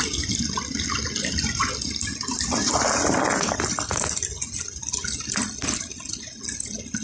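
Shallow stream faintly trickling and dripping over stones, with a brief louder splashing rush about three seconds in and a few sharp clicks, the loudest about five seconds in.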